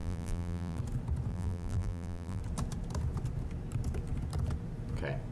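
Typing on a computer keyboard: an irregular run of soft key clicks as a short label is typed.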